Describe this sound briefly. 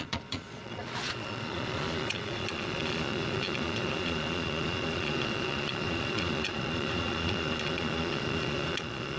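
Hand wrench working the nut off a Model A tie rod end: scattered metallic clicks and taps.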